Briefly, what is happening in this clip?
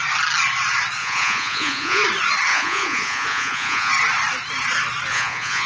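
A large flock of demoiselle cranes calling all at once, a dense, unbroken chorus of honking calls from the birds in flight and on the ground.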